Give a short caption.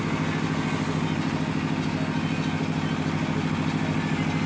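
A motor vehicle engine running steadily at an even, unchanging speed.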